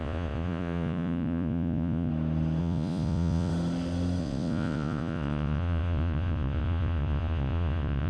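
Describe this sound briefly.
Turbocharged 2.0-litre four-cylinder of a stage 2 Audi S3 8V with a cold air intake, driving on the road.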